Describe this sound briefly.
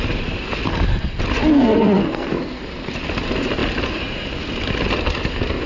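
Mountain-bike riding on a dirt trail: wind buffeting the camera microphone over rumbling, rattling tyre and trail noise.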